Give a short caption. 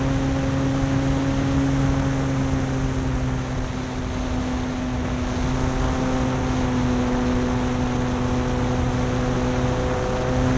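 Electric motor and propeller of an AcroMaster RC aerobatic plane running in flight, heard from a camera on the wing: a steady drone over a hiss of rushing air.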